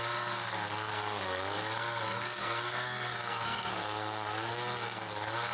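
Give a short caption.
Two-stroke chainsaw cutting wood at high revs, its engine pitch wavering as the chain bites.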